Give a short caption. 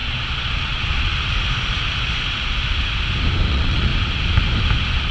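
Wind rushing over a body-mounted camera's microphone during a fast speed-flying descent. It is a loud, steady low buffeting rumble with a constant hiss above it.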